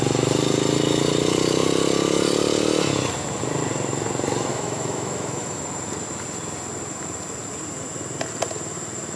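A motor vehicle engine running with a steady note, cutting off abruptly about two and a half seconds in. After that a thin steady high tone goes on, with a couple of light clicks near the end.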